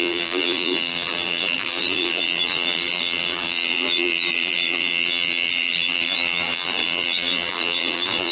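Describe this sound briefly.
Night chorus of frogs and insects: a steady high-pitched trill over lower, short croaking notes repeated again and again.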